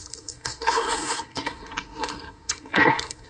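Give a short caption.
Close-up eating sounds: wet chewing and biting of Korean short rib and instant noodles.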